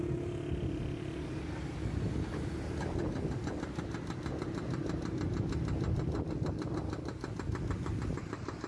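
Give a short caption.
Doosan wheeled excavator's hydraulic breaker hammering pavement in fast, even blows over the excavator's running diesel engine.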